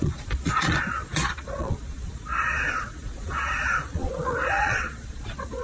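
A crow outside cawing three times in a row, faint and harsh, each call about half a second long. About a second in there are two sharp clicks, half a second apart, louder than the calls.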